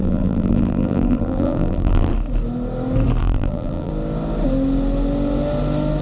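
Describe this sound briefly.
Car engine at full track speed, heard from inside the cabin.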